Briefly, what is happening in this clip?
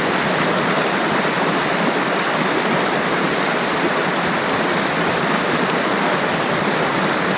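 Mountain stream rushing: a steady, even hiss of flowing water that does not change.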